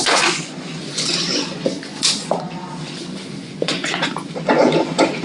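Scattered small clicks and rustles of hands and papers on a meeting table, over a steady low room hum.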